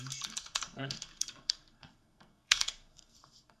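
Typing on a computer keyboard: a quick run of keystrokes through the first two seconds, then a short cluster of louder keystrokes just under three seconds in.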